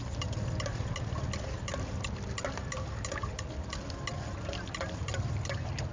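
Utensils clinking sharply and irregularly against a bowl, about three or four times a second, as a Thai spicy salad (yam) is mixed, over a steady low hum.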